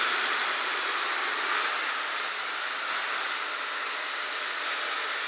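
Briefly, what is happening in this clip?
Electric angle grinder cutting into a steel crossmember: a steady whine over a grinding hiss.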